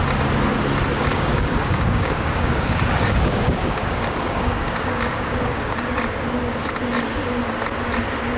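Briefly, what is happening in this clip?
Road traffic noise.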